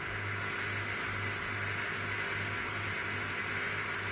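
Steady low electrical hum that swells and dips slightly, over a faint even hiss: workshop room tone with the machine idle.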